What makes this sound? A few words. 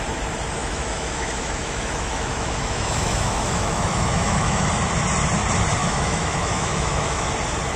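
jet airliner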